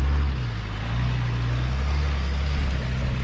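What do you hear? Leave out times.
Four-wheel-drive diesel engine running under light, varying throttle on a rough off-road track: a low drone that swells and eases several times.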